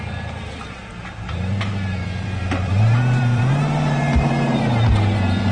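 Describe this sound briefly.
Jeep Wrangler's engine revving up and down under load as it crawls over a rock ledge.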